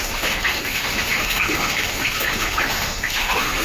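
Carrots and potatoes simmering in a watery sauce in a wok on a gas stove: a steady, even hiss of bubbling liquid.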